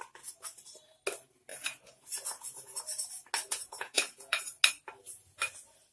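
Glass bowls clinking and knocking together in a run of irregular light taps as maida flour is shaken out of a small glass bowl into a larger glass mixing bowl, with a soft rustle of the falling flour.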